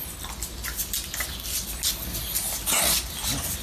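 An English bulldog and a small mixed-breed dog moving about a tiled terrace, with scattered light clicks and scuffs. About three seconds in there is one short, louder noisy burst.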